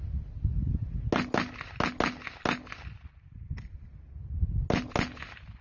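Rapid semi-automatic fire from a Battle Rifle Company BR308 12.5-inch AR-10-style rifle in 7.62x51 NATO with a muzzle brake: a quick string of about five shots, a pause of about two seconds, then about three more shots near the end.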